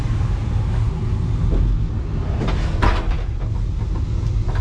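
Steady low rumble of an SNCB M7 double-decker train running, heard from inside the carriage, with a few sharp clacks about two and a half seconds in and another just before the end.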